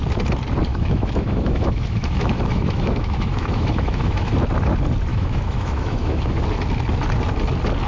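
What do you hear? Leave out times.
Wind buffeting the microphone and the rumble of mountain bike tyres rolling over a gravel trail, with scattered knocks and rattles from the bike over the bumps.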